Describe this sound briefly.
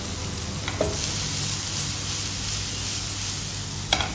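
Freshly added chopped onion sizzling in hot oil with whole spices in a stainless-steel pan.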